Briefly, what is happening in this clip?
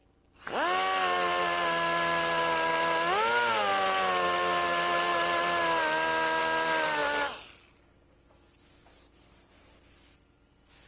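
Quick rhythmic strokes of hand sanding on a steel truck cab pillar.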